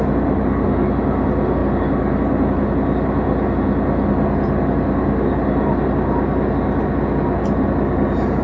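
Steady low drone of a fishing boat's engine running, an even rumble with a constant low hum.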